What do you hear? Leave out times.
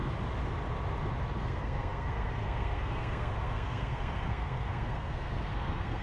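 Steady road noise from a motorcycle riding in highway traffic, with a heavy low rumble throughout.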